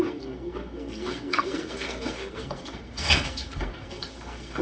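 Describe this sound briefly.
Table noises during a meal: scattered light clicks and knocks of chopsticks, a toothpick and dishes.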